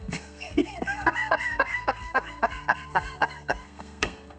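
Laughter: a run of quick, high-pitched laughing pulses, about five a second, starting about a second in and stopping shortly before the end.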